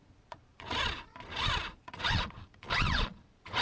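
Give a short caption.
Cordless drill driving a self-tapping screw into the plastic under a car.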